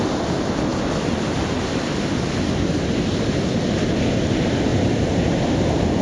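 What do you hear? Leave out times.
Ocean surf breaking on a beach: a steady, loud rush of waves and white water.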